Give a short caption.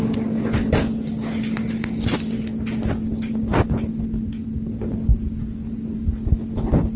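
A steady low hum with a scattering of irregular sharp clicks and knocks over it.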